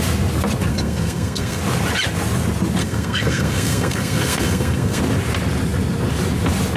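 Small motorboat's engine running steadily, with a few scattered knocks and clatters from things being handled in the boat.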